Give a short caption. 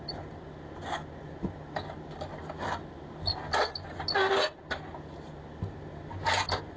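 Hand-tool disassembly of a pressed-steel Tonka loader: scattered metal clicks, knocks and clinks as pliers work the axle ends and the wheels and steel parts are handled on the bench.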